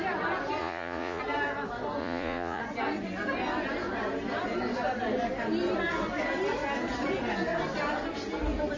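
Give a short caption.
Crowd chatter: many people talking at once, their overlapping voices forming a steady hubbub.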